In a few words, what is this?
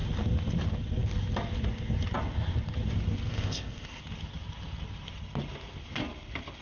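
cooking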